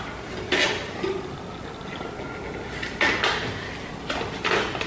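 A clear plastic pouring shield clicking and knocking against a stand mixer as it is fumbled into place. There are several sharp knocks at uneven intervals, the loudest ones a little past the middle.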